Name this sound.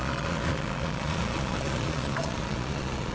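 motor vehicle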